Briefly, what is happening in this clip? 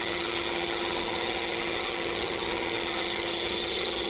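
Scroll saw running steadily, its reciprocating blade cutting through a thick block of wood along a chain-link pattern.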